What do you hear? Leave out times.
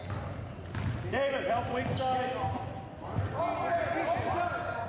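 A basketball bouncing on a hardwood gym floor, with indistinct voices of players and spectators echoing in the hall.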